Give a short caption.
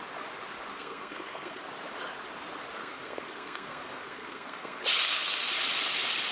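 Food sizzling in a hot wok.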